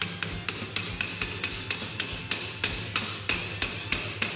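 Hammer tapping a metal sleeve down into the hub of a laminated plywood drive pulley, in quick, even blows of about four to five a second that begin shortly after the start.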